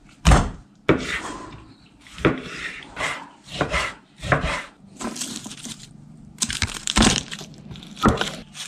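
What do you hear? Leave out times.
Kitchen knife cutting an onion on a wooden chopping board. Scattered single knocks and papery rustling of onion and garlic skins being peeled come first.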